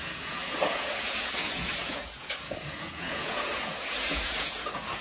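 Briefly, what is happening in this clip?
Wide scraping knife scraping popcorn texture off a ceiling in repeated strokes: a hissing scrape that swells and fades with each pass.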